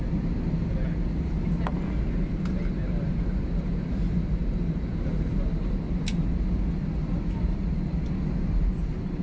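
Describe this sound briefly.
Cabin noise of an Airbus A320-214 taxiing after landing: its CFM56 engines run steadily at idle thrust, heard from a window seat over the wing as a constant low rumble and hum.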